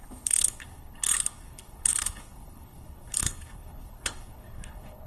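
3/8-inch drive ratchet clicking through short back-strokes, about six strokes a little under a second apart with a pause midway, as it snugs a threaded oil-filter nipple into the engine's aluminium casting.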